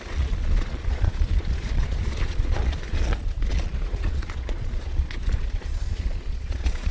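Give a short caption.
Wind rumbling on the camera's microphone over the rolling noise of mountain bike tyres on a dirt and leaf-covered singletrack during a fast descent.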